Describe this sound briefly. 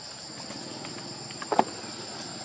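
Steady high-pitched drone of insects in the forest.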